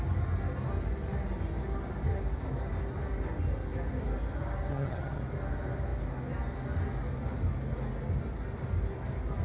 Marina Kalkan, Turkey - 914 distant parties
Distant recording of multiple parties happening in Kalkan city.
AB stereo recording (17cm) made with Sennheiser MKH 8020 on Sound Devices MixPre-6 II.